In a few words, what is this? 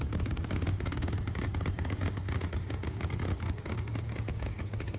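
car engine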